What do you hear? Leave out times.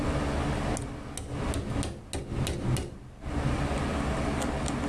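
Rubber mallet tapping a small 10 mm socket to drive a C-clip onto a lawn-mower starter's drive shaft: sharp light taps in several bursts with short pauses between. The clip is not yet fully seated. A steady low hum runs underneath.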